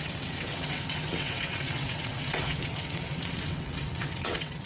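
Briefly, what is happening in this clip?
Marinated chicken leg pieces sizzling and crackling in oil in a kadhai on a raised flame, their liquid cooking off, as they are turned over with metal tongs. Scattered clicks of the tongs on the pan.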